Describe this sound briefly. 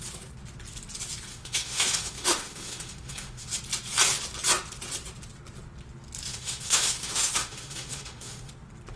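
Panini Prizm retail trading-card packs being handled.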